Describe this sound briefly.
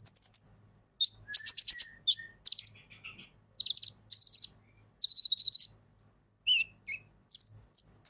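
Male van Hasselt's sunbird (kolibri ninja) singing: a rapid run of very high, thin trills and twitters, phrase after phrase with only short pauses.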